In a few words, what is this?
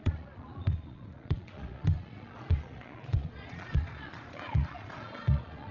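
ball bounce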